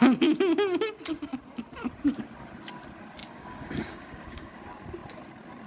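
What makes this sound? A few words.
voice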